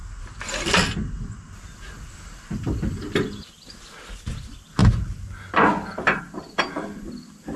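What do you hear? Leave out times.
Handling noises around an old tractor engine: scattered knocks, clunks and scrapes at irregular intervals.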